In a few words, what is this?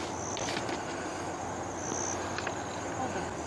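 insect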